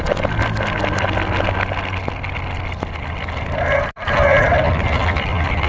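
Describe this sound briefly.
Marbles rolling along a carved wooden rail, with rapid continuous clicking as they knock against each other and the wood over a low rolling rumble.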